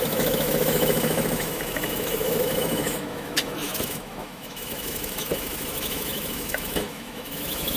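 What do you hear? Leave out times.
Rust being scrubbed by hand off a steel rod clamped in a bench vise.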